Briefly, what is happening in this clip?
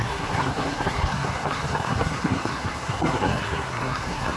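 Motorcycle engine running steadily while riding along at speed, with a constant low drone under rushing wind and road noise.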